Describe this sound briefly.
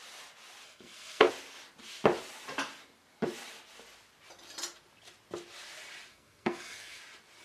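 Fabric backing being rubbed down by hand with a small tool onto freshly glued wooden tambour slats, pressing it into the glue: a steady scuffing rub broken by a dozen or so sharp knocks.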